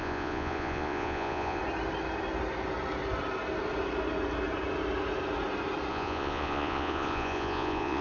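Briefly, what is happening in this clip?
G-scale model diesel locomotive hauling a train of ore hopper cars along garden track.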